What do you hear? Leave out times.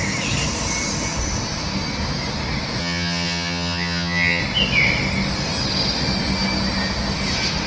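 Outdoor ambience of a steady background hiss.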